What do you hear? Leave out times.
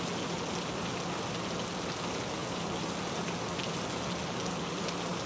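Steady rain falling on a surface, with scattered sharper drop ticks and a faint steady low tone underneath.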